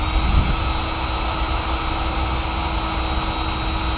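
A power tool's electric motor spins up abruptly and runs at a steady speed: an even hiss with a steady whine.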